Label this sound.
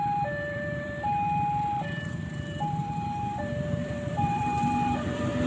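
level crossing alarm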